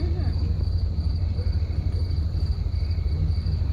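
Crickets chirping in a steady, fast-pulsing trill over a low, steady hum.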